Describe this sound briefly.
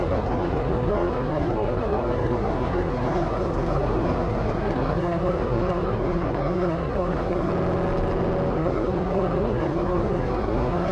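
Ford TW-20's turbocharged six-cylinder diesel engine running steadily while the tractor pulls a soil finisher through corn stubble, heard from inside the cab.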